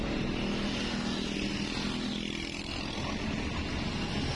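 Vehicle engine running steadily while driving, heard from inside the cab with the side window open.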